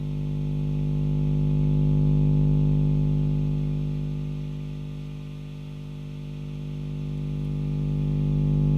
Recorded with Zoom H4. Made with an electric guitar and an amplifier.